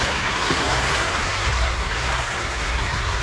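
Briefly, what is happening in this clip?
Small waves of the incoming tide washing over the shallows: a steady hiss of moving seawater.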